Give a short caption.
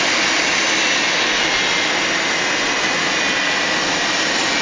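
Jet engines of a Citilink Airbus A320 running at taxi idle: a loud, steady roar.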